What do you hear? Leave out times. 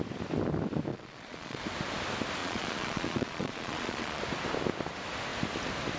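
Small sea waves breaking and washing up a flat sandy beach, with wind buffeting the microphone in gusts.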